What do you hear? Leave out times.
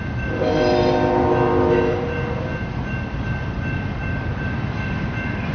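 BNSF intermodal freight train rolling past: a steady rumble of wheels on rail, with thin, steady high tones held over it and a few brief clatters.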